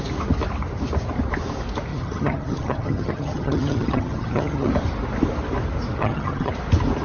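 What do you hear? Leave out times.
Two-week-old chow chow puppies crawling on carpet: soft scuffling with faint, brief squeaks scattered throughout, over a steady low rumble.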